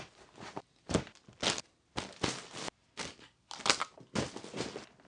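Packing a hard-shell suitcase: plastic-bagged clothing rustling and crinkling as it is handled, with irregular short knocks as items are set inside.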